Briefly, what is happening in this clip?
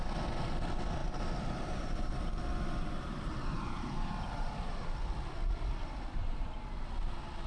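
Fendt 724 Vario tractor's six-cylinder diesel running steadily while it pulls a working Grimme SE 150-60 potato harvester.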